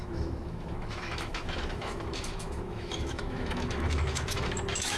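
Chairlift's metal frame and loosening bolt creaking and clicking irregularly, with a louder sharp metallic squeal about five seconds in, over a low steady rumble.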